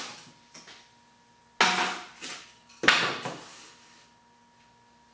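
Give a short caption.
A handsaw cross-cutting wood held in a bench hook: two bouts of quick back-and-forth strokes.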